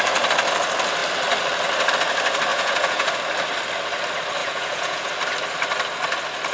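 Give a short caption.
John Deere 5310 tractor's three-cylinder diesel engine running steadily under load while it drives a rotavator through the soil.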